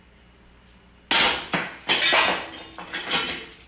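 Metal frying pans and a spatula clattering on a gas stove: a sudden loud clang about a second in, then several more clanks and clatters over the next two seconds, with some ringing.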